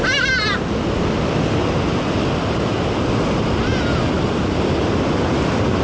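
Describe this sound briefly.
Surf washing and breaking over a rocky shore, a steady rushing.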